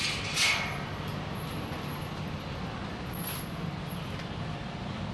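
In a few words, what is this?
traffic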